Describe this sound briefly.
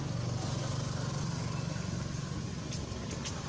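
A motor vehicle engine running nearby.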